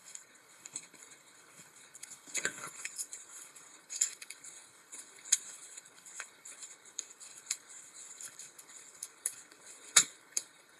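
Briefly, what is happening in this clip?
Scattered sharp clicks and light rattles of a Land Rover Freelander MK1 tailgate window regulator's metal rails, cables and pulley carriers being handled by hand.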